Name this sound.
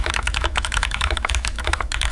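mechanical keyboard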